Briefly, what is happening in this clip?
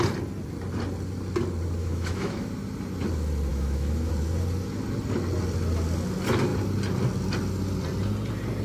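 Kobelco crawler excavator's diesel engine running steadily.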